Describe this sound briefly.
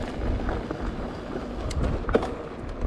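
E-mountain bike being ridden: a steady low rumble with scattered sharp clicks.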